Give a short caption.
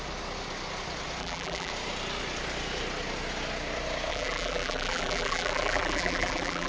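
MAN TGA truck's inline-six diesel engine idling steadily, gradually growing louder.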